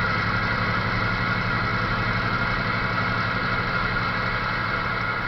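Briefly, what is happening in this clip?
Steady drone of a car's engine and tyres heard from inside the cabin while driving, a low hum with a fainter higher hum over it and no change in pace.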